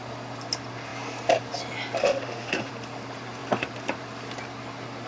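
Several sharp plastic clicks and knocks, about a second apart, the loudest about one and a half seconds in, as a stick blender's motor unit is handled and fitted onto its plastic chopper bowl. The blender motor is not running.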